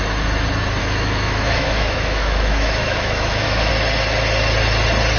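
Wheel loader's diesel engine running steadily with a deep hum.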